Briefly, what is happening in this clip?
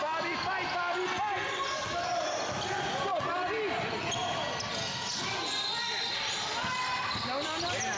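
Basketball game on a hardwood court in a large gym: a ball being dribbled, with indistinct shouts from players and spectators echoing in the hall.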